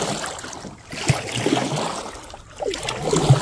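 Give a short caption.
Canoe paddle strokes: the paddle blade dipping and pulling through the water.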